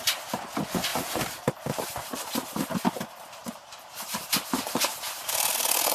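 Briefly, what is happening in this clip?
Stencil dauber dabbed against a stencil on a wool bale in quick, irregular taps. After a short lull, an aerosol spray-paint can hisses steadily as paint is sprayed through a stencil onto the bale, the hiss broken briefly by a few more taps.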